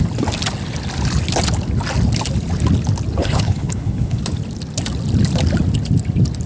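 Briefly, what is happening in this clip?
Wind buffeting the microphone and water slapping against the hull of a small outrigger fishing boat, with scattered sharp knocks and clicks.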